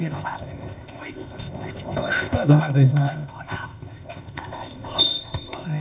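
Men talking and calling out during a basketball game, with scattered sharp knocks of the ball bouncing on the concrete court and a brief high tone about four and a half seconds in.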